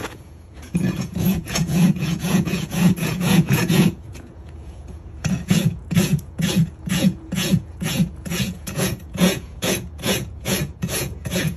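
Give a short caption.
Farrier's rasp filing a horse's hoof wall above a nailed-on shoe. Scattered tool clicks and taps come first.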